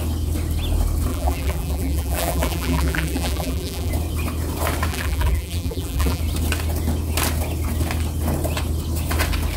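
Mini quails moving about a plastic brooder box: scattered scratching and pecking taps in the husk bedding and brief wing flutters, over a steady low hum.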